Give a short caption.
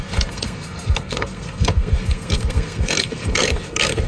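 Ratchet wrench with a socket clicking in runs of quick clicks, turning a bolt on the car battery's fastenings.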